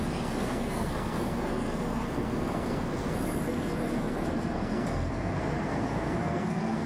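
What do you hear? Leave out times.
Volvo B10M bus under way, heard from inside the passenger cabin: steady engine and road rumble, with passengers' chatter.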